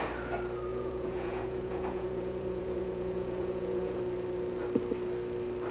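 Steady electrical hum: a low buzz with a steady tone above it, and a single faint click about five seconds in.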